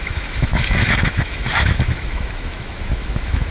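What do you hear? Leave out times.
Shallow, gravelly stream running, with water sloshing and splashing around wading legs.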